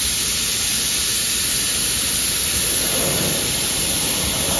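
Compressed-air spray gun spraying direct-to-metal high-build primer: a steady hiss of air and atomised primer.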